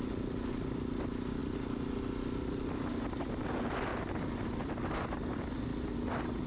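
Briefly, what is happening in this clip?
Motorcycle engine running at a steady, even pitch while riding, over a continuous low rumble.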